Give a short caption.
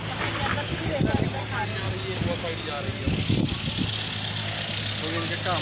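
A steady low engine hum that holds level throughout, with scattered voices of people nearby over it.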